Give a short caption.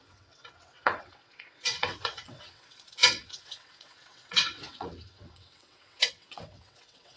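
Wooden spatula knocking and scraping against a granite-coated pan while stirring fried potato chips into a thick sauce, in about a dozen irregular strokes, with a faint sizzle between them.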